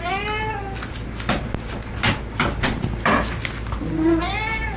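Domestic cat meowing twice, a drawn-out meow that rises and falls near the start and another near the end. In between come a few sharp knocks and clicks, the loudest about three seconds in.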